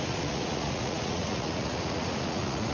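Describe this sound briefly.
A fast mountain river rushing over rocks in white-water rapids: a steady, even rush of water.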